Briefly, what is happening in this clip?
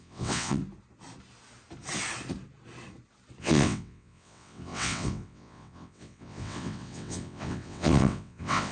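A series of handling noises: knocks, clicks and rattles of plastic toys against a tabletop, and a cardboard toy box being opened.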